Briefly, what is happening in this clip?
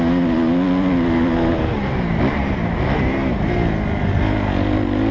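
Suzuki motocross bike's engine, heard from the rider's helmet, revving up and down over and over as it is ridden hard along a dirt track.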